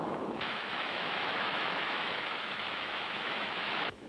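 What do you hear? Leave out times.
Storm on a 1930s film soundtrack: a steady rush of wind and rain.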